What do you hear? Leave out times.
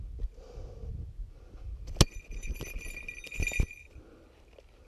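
Heavy, regular breathing of someone walking.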